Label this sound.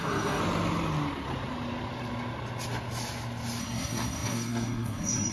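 garbage truck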